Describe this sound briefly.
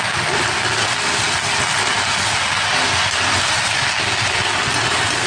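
Chopped okra sizzling steadily in hot oil in a kadai, with a spatula stirring and scraping it around the pan.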